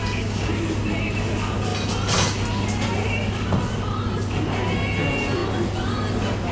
Berlin Tegel airport terminal D
early morning ambience at terminal D, Tegel airport.
Berlin, Germany, 16 April